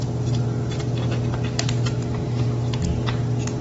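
Origami paper crinkling and clicking between the fingers as it is creased and pinched into shape: a scatter of small irregular ticks over a low steady hum.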